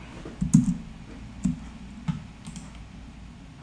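A few faint, scattered clicks from a computer keyboard and mouse, the loudest just under a second in, then three or four lighter ones spaced about half a second apart.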